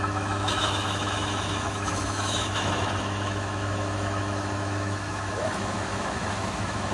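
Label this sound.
wood lathe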